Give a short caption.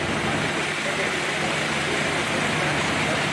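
Heavy diesel engine of a heavy-haul tractor unit running steadily as the oversized transport creeps along.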